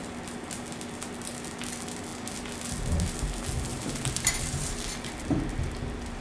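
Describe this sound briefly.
Food sizzling steadily on a teppanyaki iron griddle.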